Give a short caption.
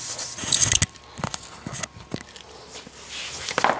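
Hand scrub brush scrubbing a hard, polished floor, a steady back-and-forth rasping of bristles on the surface.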